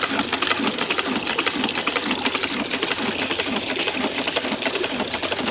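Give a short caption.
4-inch Rider compression hot air engine running with a quick, steady mechanical clatter, its pump sending water splashing into a bucket.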